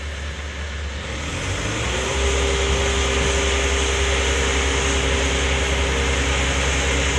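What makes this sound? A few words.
boat lift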